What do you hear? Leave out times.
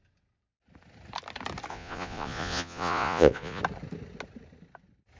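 Car tyre rolling over and crushing objects on asphalt: crunching with many sharp cracks and snaps as they break apart.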